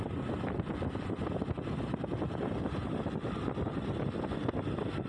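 Wind buffeting the microphone while riding a motorcycle along a road, a loud steady rumble of wind and road noise with the bike running underneath.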